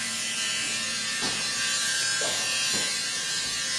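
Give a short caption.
Corded electric hair clippers running with a steady buzz while being used to shave the head.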